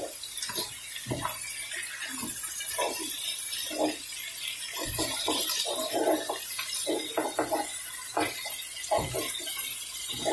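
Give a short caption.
Mutton chops frying in oily spice masala in a metal pan, with a steady sizzle, while a wooden spatula stirs and scrapes them against the pan in many short, irregular strokes.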